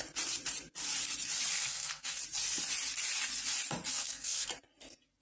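Hand rubbing and squeezing crushed butter biscuits with melted butter in a bowl, mixing a cheesecake crumb base: an irregular gritty rustle that stops about four and a half seconds in.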